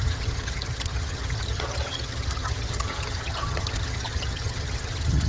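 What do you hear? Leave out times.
Rain falling on a pond, with many separate drops ticking against a steady patter.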